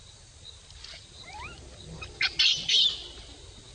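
Birds chirping, with a few short rising chirps and then a cluster of loud, high-pitched calls about two and a half to three seconds in.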